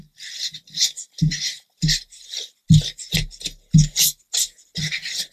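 Tissue rubbing and dabbing along the freshly glued joints of laser-cut wooden parts, wiping away excess glue: a run of short, irregular scuffing strokes with soft knocks of the parts on the cutting mat.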